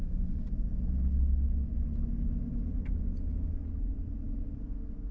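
2011 Chevrolet Silverado 1500's 5.3-litre V8 running with a steady low rumble as the truck rolls slowly, heard from inside the cab, slowly fading toward the end.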